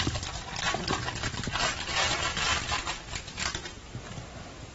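A 2018 Panini Chronicles baseball card pack's wrapper being torn open and crinkled by hand: faint, quick crackling rustles, thickest in the middle seconds, dying away near the end.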